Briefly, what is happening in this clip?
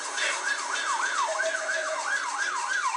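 Emergency vehicle siren in a fast yelp.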